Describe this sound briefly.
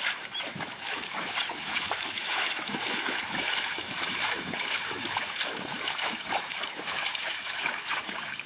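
Bare feet wading through shallow water, a splash with each stride.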